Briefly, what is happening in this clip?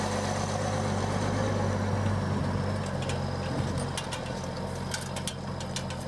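New Holland T8050 tractor's diesel engine running steadily under load while pulling a Köckerling Vector cultivator through the soil, over a constant rushing noise.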